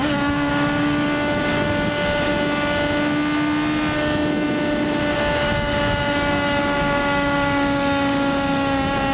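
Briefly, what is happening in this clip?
Yamaha YZF-R1's 1000cc inline-four running at high revs at highway speed, with wind noise.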